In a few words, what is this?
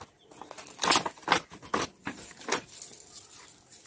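plastic packaging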